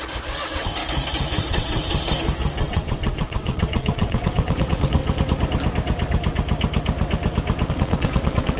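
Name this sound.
tractor engine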